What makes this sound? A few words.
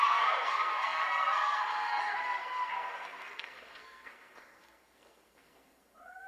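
crowd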